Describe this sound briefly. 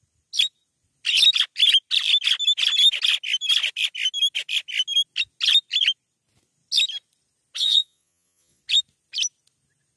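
Javan myna (jalak kebo) calling.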